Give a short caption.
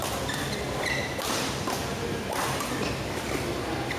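Badminton rackets striking a shuttlecock in a doubles rally.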